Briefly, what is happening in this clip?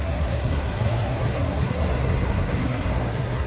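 Autorack freight cars rolling slowly past: a steady low rumble of steel wheels on the rails.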